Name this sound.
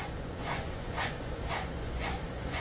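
pet brush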